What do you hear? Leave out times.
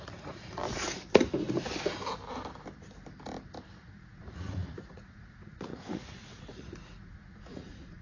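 Cardboard box being handled and turned over: hands rubbing and scraping on the cardboard in several bouts.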